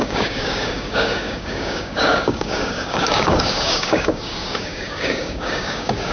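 Two mixed martial arts fighters grappling on the ring mat: heavy breathing and the scuffle of bodies shifting, in short uneven bursts, with a sharp knock about three and a half seconds in.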